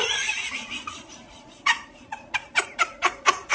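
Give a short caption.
A kitten gives one short rising meow.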